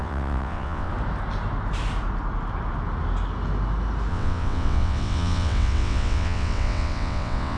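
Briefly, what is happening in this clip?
LiAZ-5292.60 city bus standing at a stop with its engine running, a steady low rumble.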